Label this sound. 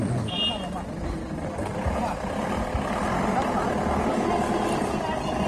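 vehicle engine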